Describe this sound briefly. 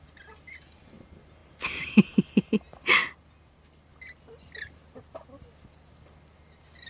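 Hen cackling.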